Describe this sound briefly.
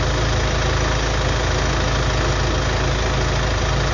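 Hyundai Tucson engine remote-started by an aftermarket alarm: a short piezo buzzer beep.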